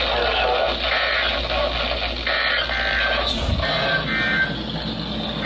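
Voice of a NOAA weather radio broadcast playing from a Midland handheld emergency radio's small speaker, over a steady low hum. There is a short low thump a little under three and a half seconds in.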